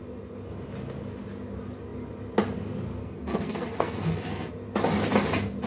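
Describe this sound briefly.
Industrial lockstitch sewing machine.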